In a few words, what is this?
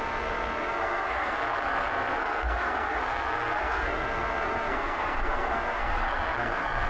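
background noise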